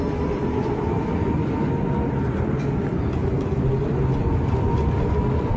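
Wheelchair rolling along a hard floor: a steady low rumble with a faint, steady high whine over it.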